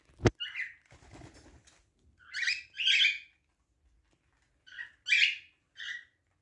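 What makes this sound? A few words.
parrot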